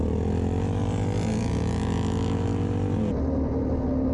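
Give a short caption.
ATV engine running under way, its pitch rising and falling with the throttle.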